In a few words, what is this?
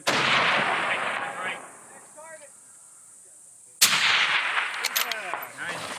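rifle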